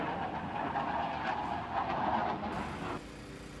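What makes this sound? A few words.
truck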